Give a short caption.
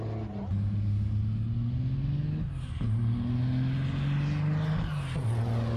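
Semi-truck diesel engines at full throttle on a drag strip.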